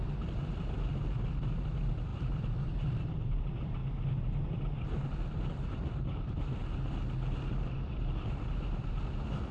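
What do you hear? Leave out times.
Motorcycle engine running at a steady pace on the move, with wind rushing over the camera.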